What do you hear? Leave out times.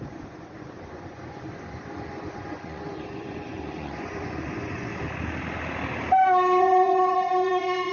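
Vehicle horns sounding in protest from a column of tractors and trucks.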